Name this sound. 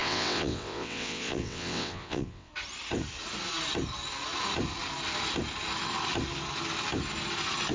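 knocking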